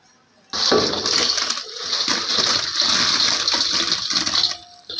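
Fried pakoras tipped from a metal wok into thick, simmering kadhi: a run of wet plops and splashes. It starts about a second in and stops shortly before the end.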